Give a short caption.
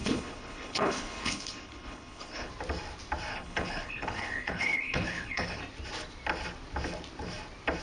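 Scattered knocks, taps and handling noise as hands and a handheld camera move over the wooden beam and steel mounting plate of a home-made wall-mounted tire changer.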